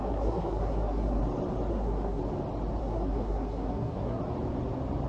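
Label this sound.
train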